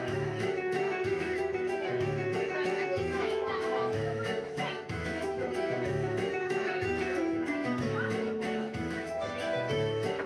London, Holloway Road, pub, karaoke, recorded with Nokia E72
Greater London, UK, 2 June 2011